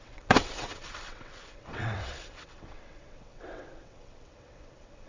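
Two sharp knocks about a second apart, then a person lets out a sigh, falling in pitch, about two seconds in, followed by two faint breaths.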